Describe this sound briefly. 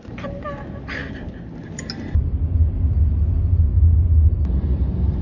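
A few short clicks and knocks.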